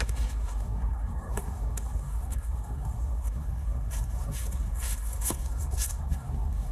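Wood fire crackling with scattered sharp pops and snaps, over a steady low rumble.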